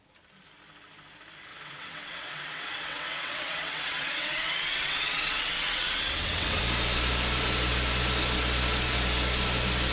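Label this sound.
electric motor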